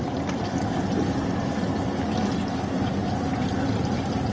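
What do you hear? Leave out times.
Water sloshing and gurgling close by a boat's hull, with a steady low rumble underneath.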